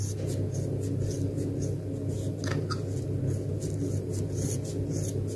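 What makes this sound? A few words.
scissors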